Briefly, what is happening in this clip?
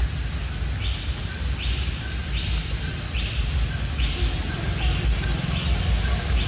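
Steady low rumble of wind buffeting the microphone outdoors.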